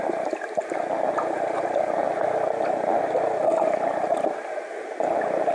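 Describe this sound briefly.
Muffled underwater water noise: a steady watery rush, with scattered small clicks and knocks.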